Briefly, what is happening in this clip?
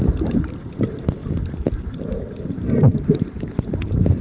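Muffled water sloshing and gurgling around a camera held at and just below the sea surface, with frequent knocks and splashes.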